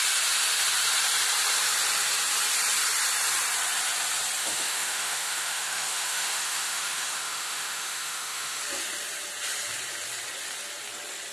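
Water poured into a hot pan of oil-fried vermicelli and peanuts, setting off a loud sizzle that starts all at once and slowly dies down into a steady bubbling hiss.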